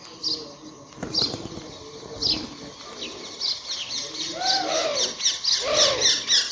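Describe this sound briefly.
Birds calling.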